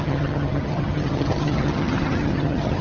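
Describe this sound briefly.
Engine of a car ferry running with a steady low drone as the ferry comes in to berth, with wind on the microphone and water noise.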